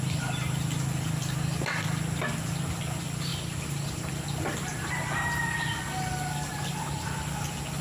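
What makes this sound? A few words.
rooster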